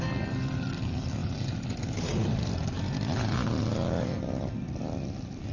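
Dirt bike engines racing, revving up and down in pitch about halfway through as a bike comes up the track.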